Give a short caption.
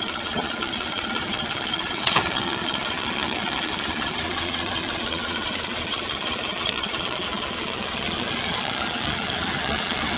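Ford 4560 tractor's diesel engine running steadily at low speed while pulling a loaded trolley.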